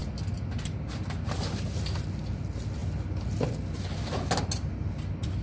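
Scattered light clicks and rustles of paper stick puppets and props being handled, over a steady low room hum.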